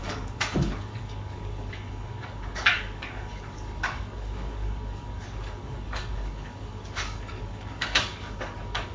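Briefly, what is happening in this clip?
A dog gnawing on a toy: scattered, irregular clicks and light taps, over a steady low hum.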